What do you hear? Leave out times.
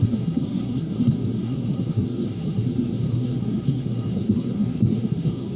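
Typing on a computer keyboard and clicking a mouse, heard as irregular soft knocks over a steady low hum.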